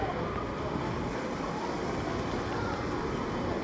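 Heavy rain falling, a steady rush of noise, with a short laugh at the start.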